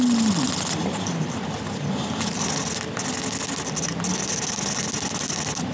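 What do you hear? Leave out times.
Dampened leather edge being burnished with a wooden slicking stick: quick back-and-forth rubbing in bursts with short pauses between strokes, matting the edge fibres down to a slick, shiny finish.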